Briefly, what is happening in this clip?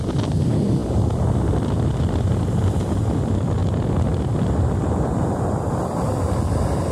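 Rough-sea surf breaking and washing over a rocky shore, with strong wind buffeting the microphone.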